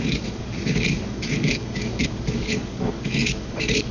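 Fabric scissors snipping through knit sweater fabric in a quick, uneven series of cuts, trimming off the sweater's bottom edge along the hem tape.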